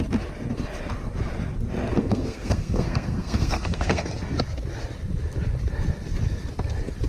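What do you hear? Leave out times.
Mountain bike clattering and rattling over a rough trail at speed, with wind rumbling on the bike-mounted camera's microphone.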